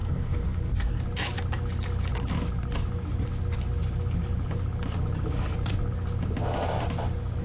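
Trading cards being handled: scattered light clicks and rustles of cards sliding against each other and against a rigid plastic top loader, over a faint steady hum.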